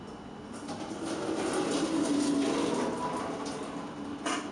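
Hot water poured off a pan of boiled vegetables into the sink as they are drained, a rushing pour that swells and then tails off. A single sharp knock comes near the end.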